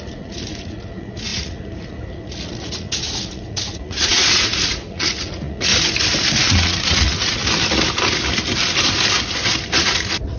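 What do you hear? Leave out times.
Aluminium foil crinkling and crackling in repeated bursts as hands fold and press it closed around a raw turkey roll.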